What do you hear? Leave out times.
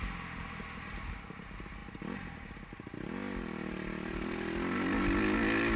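Motocross dirt bike engine revving up and dropping off repeatedly as the rider accelerates, shifts and rolls off around the track, with a few sharp knocks along the way.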